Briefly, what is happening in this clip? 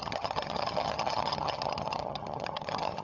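Skateboard wheels rolling over rough asphalt while being towed, mixed with the small engine of a Doodlebug DB30 mini bike running ahead.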